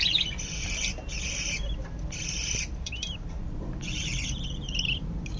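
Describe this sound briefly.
Budgerigars chirping: a dense, high-pitched chatter of many short calls.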